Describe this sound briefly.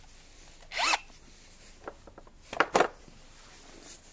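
Bosch AdvancedDrill 18 cordless 18 V drill driver run briefly on its trigger.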